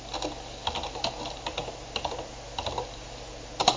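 Computer keyboard keys clicking in an uneven run as a search term is typed, with one louder click near the end as the search is entered. A steady low hum runs underneath.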